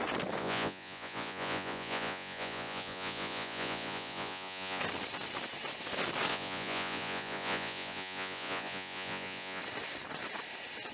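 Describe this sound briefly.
Twin General Electric F414 turbofans of a Super Hornet-family jet running close by on a carrier flight deck.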